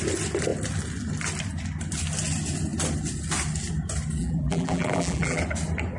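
Clear plastic bowl and blade assembly of an electric meat grinder being handled and fitted together. Light plastic clicks and knocks run over a steady low hum, with one louder knock a little after four and a half seconds in.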